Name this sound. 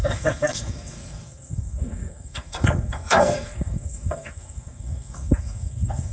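boat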